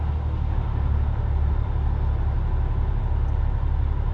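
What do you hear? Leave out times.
Lorry engine and road noise heard inside the cab: a steady low drone while rolling slowly in traffic.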